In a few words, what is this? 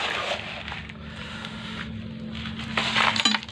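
sand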